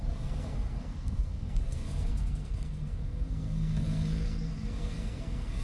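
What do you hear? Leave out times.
Car on the move.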